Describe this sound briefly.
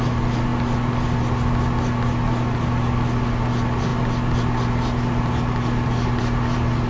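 Graphite pencil scratching across sketchbook paper in quick, repeated short strokes, over a steady low electrical hum.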